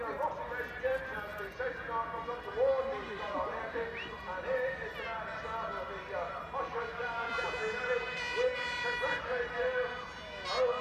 Castle Donington, UK - British Motorcycle Grand Prix 2003 ... moto grand prix ...
Race ... part two ... Starkeys ... Donington Park ... 990cc four strokes and 500cc two strokes ... race plus associated noise ... air horns ... planes flying into East Midlands airport ...
Derby, UK, 13 July 2003, 14:30